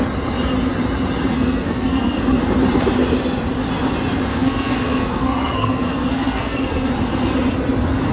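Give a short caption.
Intermodal freight train's double-stack container cars and trailer flatcars rolling past close by.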